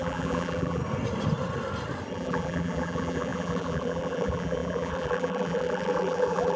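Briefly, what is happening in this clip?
CrossRC BC8 Mammoth 8x8 RC truck's electric motor and drivetrain gears whining steadily as it crawls slowly over rock.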